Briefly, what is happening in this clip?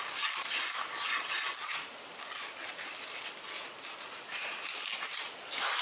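220-grit sandpaper scrubbing the freeze plug bore of an engine block to clean off crud, in a run of irregular scratchy strokes.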